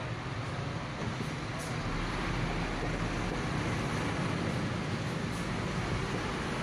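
Scania P310 fire truck's diesel engine running, heard from inside the cab as the truck rolls through slow traffic. It is a steady low drone that grows a little louder and deeper about one and a half to two and a half seconds in.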